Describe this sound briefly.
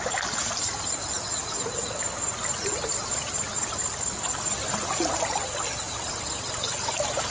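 River water swishing and trickling around people wading waist-deep through it, with a few small splashes and knocks.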